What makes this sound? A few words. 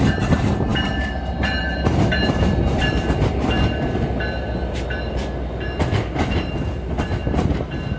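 commuter train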